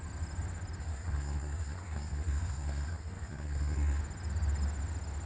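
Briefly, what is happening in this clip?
Insects trilling steadily at a high pitch.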